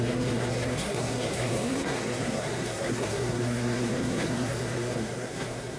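Machinery running with a steady low hum over a noisy mechanical wash, starting abruptly and easing slightly near the end.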